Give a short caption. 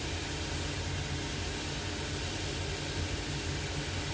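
Cobbler's shoe finishing machine running steadily, its motor and dust extraction giving a constant hum and hiss while a leather sole is sanded against its wheels.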